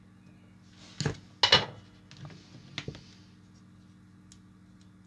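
A few sharp clinks and knocks of hard objects on the bench, the loudest just under two seconds in, as the soldering iron is put back in its stand and the LED circuit board is picked up. A faint steady hum runs underneath.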